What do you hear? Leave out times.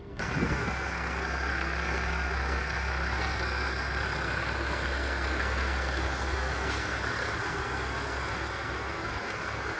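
Diesel engines of an Aizu Railway AT-400 series railcar train running steadily as the train moves slowly past, a low, even hum.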